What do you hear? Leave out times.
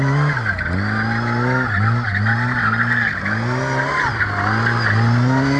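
Lada 2107's four-cylinder engine revving up and down again and again as the car slides through turns on concrete, with its tyres squealing.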